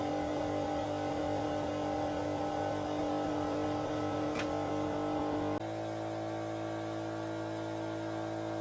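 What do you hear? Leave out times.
Hydraulic press pump and motor running steadily under load: an even, loud hum made of several held tones.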